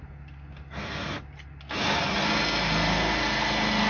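Cordless drill drilling out a hole in the Jeep's body sheet metal. A short burst about a second in, then steady drilling from about two seconds in.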